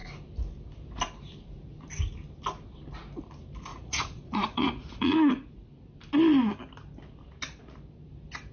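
A person crunching and chewing a pickle, with a string of short crisp bites. About five seconds in she clears her throat twice, against the burn of the spicy ranch seasoning.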